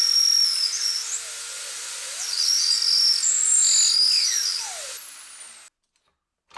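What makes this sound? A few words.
electric drill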